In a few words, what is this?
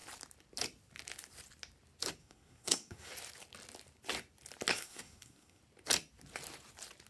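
slime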